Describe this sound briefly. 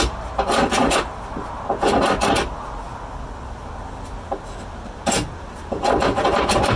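Random orbital sander running against wood.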